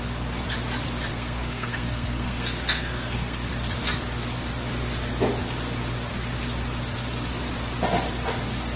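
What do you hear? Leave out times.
Steady rush of running water, with a few light knocks now and then.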